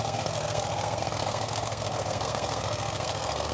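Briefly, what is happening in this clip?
Mega mud truck engine running steadily.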